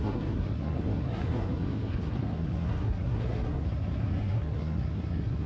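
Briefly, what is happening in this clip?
Harley-Davidson XL1200R Sportster's air-cooled V-twin engine running steadily at cruising speed, with wind noise on the microphone.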